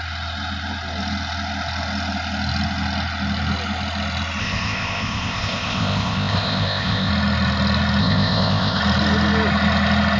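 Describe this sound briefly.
Sonalika DI-50 RX Supreme tractor's diesel engine running steadily as it pulls a disc plough through the field, getting louder as the tractor comes closer.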